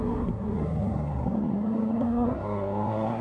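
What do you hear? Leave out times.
Factory Five Racing Cobra replica's V8 engine, heard from the open cockpit during an autocross run.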